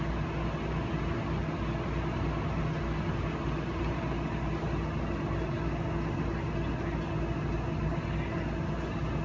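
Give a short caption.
Steady low mechanical hum with a few constant tones, holding the same pitch and level.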